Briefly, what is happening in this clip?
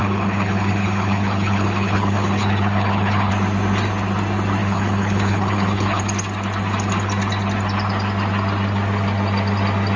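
Metal lathe running steadily with a strong low hum while an 8.5 mm twist drill in the tailstock bores into a small metal part held in a collet chuck, enlarging a hole drilled earlier at 6.5 mm.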